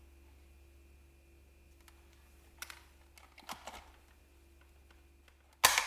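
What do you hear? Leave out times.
Hard plastic parts of a Dyson DC24 cleaner head clicking as it is handled and pushed back onto the vacuum's neck.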